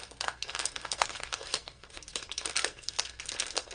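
Blind-bag foil wrapper crinkling as it is handled and opened by hand, in dense irregular crackles with a brief lull midway.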